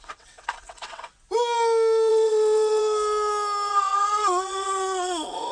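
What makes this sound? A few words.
singing voice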